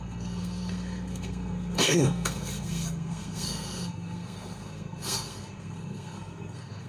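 A man coughs once, sharply, about one and a half seconds in. Fainter brief rustles follow, over a steady low hum.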